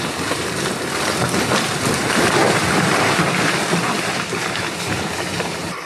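Land Rover Defender 90 driving slowly off-road, its engine running low under a steady rush of tyre and ground noise, with scattered sharp crackles from the tyres working over the dirt trail.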